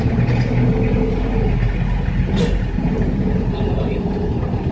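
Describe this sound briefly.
Engine and road noise of a trotro minibus, heard from inside its cabin while it drives.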